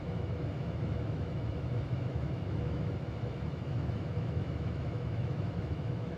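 Steady low mechanical hum with a faint constant whine, unchanging throughout, like a fan or air-conditioning unit running in the room.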